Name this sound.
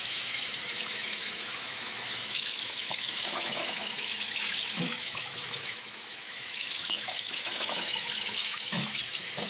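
toothbrush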